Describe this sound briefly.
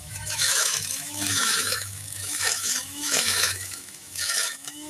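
Cordless battery grass trimmer with a steel blade cutting rough grass.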